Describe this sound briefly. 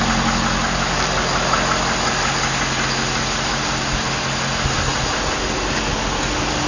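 Ford F-550's Power Stroke V8 turbo-diesel idling quietly, "like a whisper".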